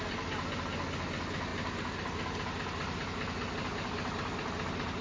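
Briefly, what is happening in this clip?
Swaraj tractor's diesel engine running steadily with an even firing beat.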